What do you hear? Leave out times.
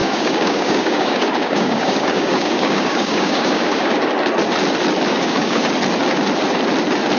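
Aerial fireworks display going off in a dense, unbroken barrage of bursting shells and crackle, with no pause.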